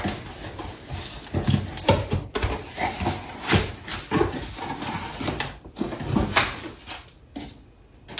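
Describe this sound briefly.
Cardboard box opened by hand, with its packing tape pulled off and the flaps folded back: irregular rustles, scrapes and short sharp tearing sounds with brief pauses between them.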